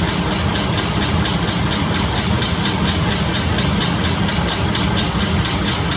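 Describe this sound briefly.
Homemade neodymium-magnet crank engine driven by 12 V DC electric motors, running steadily.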